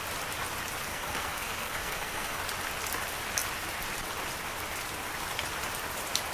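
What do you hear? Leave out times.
Heavy rain falling steadily: a dense, even hiss with many sharp individual drops ticking on a surface.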